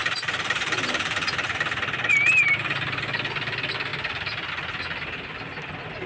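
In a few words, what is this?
bus engine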